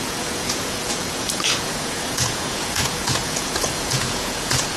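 Typing on a Samsung NC10 netbook's keyboard: about ten separate, unevenly spaced keystrokes, the loudest near the end.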